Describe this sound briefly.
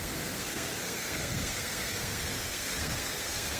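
Steady rush of a three-tier waterfall about 20 m high, water pouring over a cliff into the pool below.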